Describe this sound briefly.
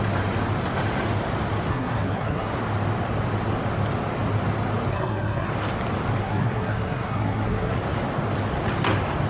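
Steady road traffic noise from a busy road: a continuous low rumble of passing cars and heavy vehicles.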